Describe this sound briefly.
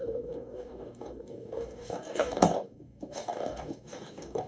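Hollow plastic ball clattering and knocking as it rolls and is batted across a hard laminate floor, with a Miniature Pinscher puppy's paws skittering after it. The knocks come at irregular moments.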